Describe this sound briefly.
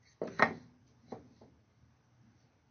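Pieces of 2x4 lumber knocking and sliding in a wooden cutting jig as they are handled: a few sharp wooden knocks.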